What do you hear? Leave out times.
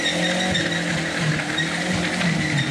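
Mazdaspeed3's turbocharged 2.3-litre four-cylinder engine with its downpipe dumped, heard from inside the cabin, revving up and falling back as it accelerates through the gears.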